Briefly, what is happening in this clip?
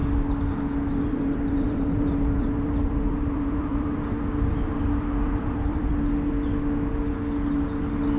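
Car driving at steady speed: a low road and engine rumble with a constant low hum.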